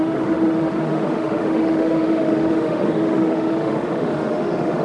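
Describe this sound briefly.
ICE high-speed train's power car running past close by.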